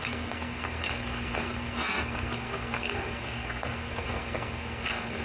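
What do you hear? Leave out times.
Soft, wet mouth clicks of someone chewing a chocolate-glazed donut with the mouth closed.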